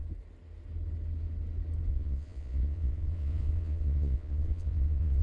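A car driving, heard from inside the cabin: a steady low rumble of engine and road noise, growing louder about half a second in.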